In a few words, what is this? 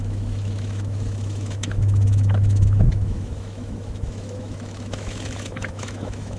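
scrubbing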